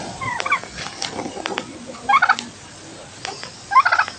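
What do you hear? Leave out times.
Domestic turkey toms gobbling.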